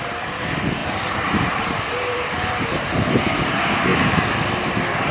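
Twin turboprop engines of a high-wing military transport plane running as it taxis slowly: a steady propeller and turbine drone with a hiss, growing slightly louder.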